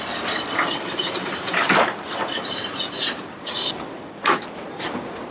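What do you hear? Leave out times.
Plastic cable ties being pulled tight through galvanized anchor chain links: a run of short rasping ratchet zips, with a few sharp chain clinks.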